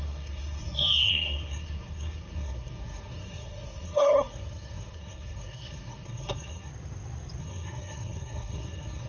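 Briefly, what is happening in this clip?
Forest ambience: insects droning on one steady high-pitched tone, with a few short bird chirps.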